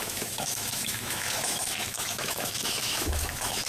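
Two people chewing mouthfuls of a bacon, egg and hash-brown breakfast burger up close to the microphone: a steady run of small wet crackling mouth clicks, with a soft low thump a little after three seconds.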